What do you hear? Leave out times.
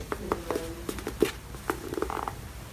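Books being handled: a scattering of light taps and clicks, with a few short blips in between.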